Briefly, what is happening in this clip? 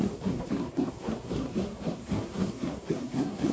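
Norfolk & Western No. 475, a 4-8-0 steam locomotive, working close by while hauling the train: a steady, fast rhythm of pulses with hiss, the locomotive's exhaust beats mixed with the rolling of the train.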